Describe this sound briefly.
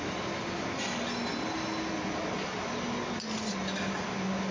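A metal spoon clinking and scraping against a stainless steel bowl and a ceramic plate in scattered clicks, over steady kitchen background noise and a low hum that steps up and down in pitch.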